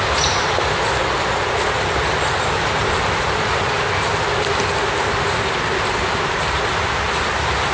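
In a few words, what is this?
river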